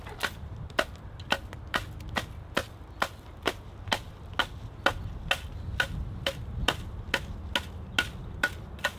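A flat wooden thatching bat (leggett) striking the butt ends of water-reed thatch at the eaves, dressing them into line. The knocks come in a steady, even rhythm of about two a second.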